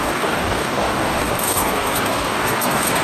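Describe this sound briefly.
Small waves washing against the shore rocks and trickling back off them: a steady watery rush that swells and eases slowly.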